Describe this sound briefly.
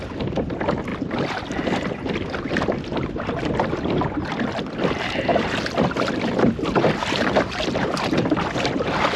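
Small choppy waves lapping and slapping irregularly against a kayak hull, with wind buffeting the microphone.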